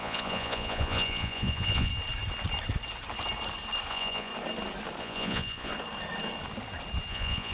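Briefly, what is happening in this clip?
Mountain bike rattling and knocking as it rolls over a rough dirt trail.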